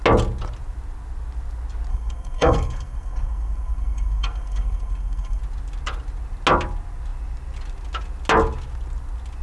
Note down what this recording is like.
Melting water drops on windowsill